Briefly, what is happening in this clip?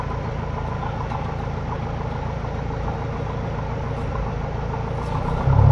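Cassutt 111M's four-cylinder fuel-injected aircraft engine and propeller idling steadily while taxiing.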